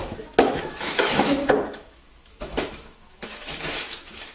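Cardboard scraping and knocking as a cardboard packing insert is pulled out of a carton, loudest in the first two seconds with a few sharp knocks. After that comes quieter rustling of a plastic bag being lifted out.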